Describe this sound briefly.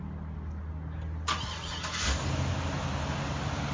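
2010 GMC 3500 HD's 6.0-litre Vortec V8 gas engine running at low speed as the truck pulls slowly forward.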